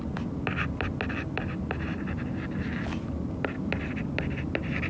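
Stylus tapping and clicking on a tablet screen while handwriting words: a string of sharp, quick taps with a short pause around the middle.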